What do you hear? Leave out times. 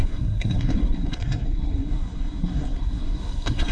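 Bicycle riding along a rocky singletrack trail: a constant low rumble of wind and rolling on the microphone.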